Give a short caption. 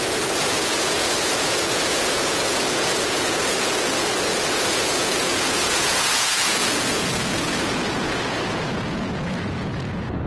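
F-35C's Pratt & Whitney F135 turbofan running at high power while the jet is held on the electromagnetic catapult.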